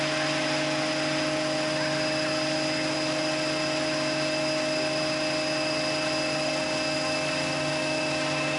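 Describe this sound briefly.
Radio-controlled MD 500E scale helicopter spooling up on its skids.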